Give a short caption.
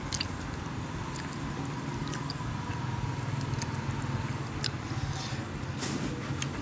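A person chewing food, with scattered small clicks and crunches from the mouth, over a steady low hum.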